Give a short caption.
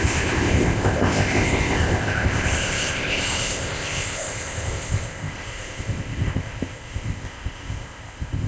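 Freight train of covered hopper wagons rolling past close by, the wheels clattering over the rail joints with high-pitched wheel squeal.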